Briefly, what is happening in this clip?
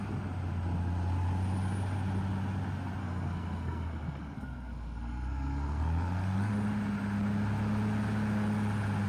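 Caterpillar D6R XL bulldozer's diesel engine running steadily under load as the blade pushes a pile of soil.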